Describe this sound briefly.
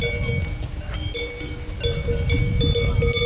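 Bells on grazing sheep clinking and ringing irregularly at several pitches across the flock.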